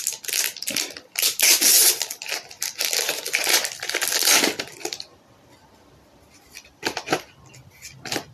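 A foil trading-card packet being torn open and crinkled for about five seconds. Then it goes quiet apart from a few short rustles and clicks as the cards are handled.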